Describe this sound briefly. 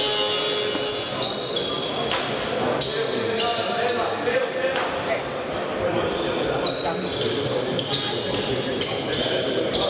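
A basketball bouncing on a hardwood gym floor during live play, with short high sneaker squeaks and players' and coaches' shouts, all echoing in a large sports hall.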